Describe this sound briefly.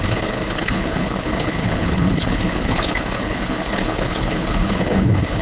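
Scattered light clicks, taps and rustles of hands working a plastic hand-held cigarette rolling machine and picking through loose tobacco and foam filters, with a couple of soft bumps.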